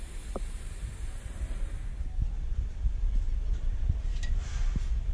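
Wind buffeting the camera's microphone: a steady low rumble that gets somewhat louder about halfway through.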